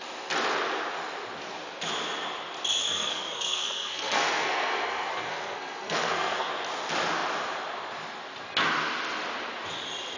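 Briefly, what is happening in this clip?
A squash rally.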